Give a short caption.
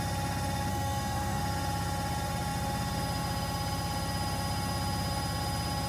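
Beko washing machine in its high-speed final spin, the motor giving a steady high whine over an even low drum rumble.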